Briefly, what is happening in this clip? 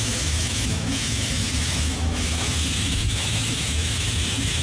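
Steady hiss of factory floor background noise with a low hum underneath, dipping briefly a few times.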